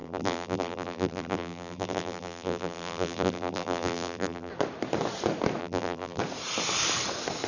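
Many fireworks and firecrackers going off in a dense run of cracks and bangs. A hissing whoosh comes about six and a half seconds in, and a single loud bang near the end.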